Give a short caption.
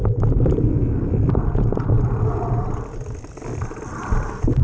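Mountain bike descending rough, rocky singletrack, heard from a camera mounted on the bike: a steady low rumble with a dense run of sharp knocks and rattles as the wheels hit rocks and bumps.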